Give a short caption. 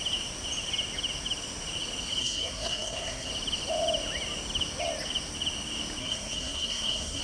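Steady, pulsing insect chorus of crickets or cicadas.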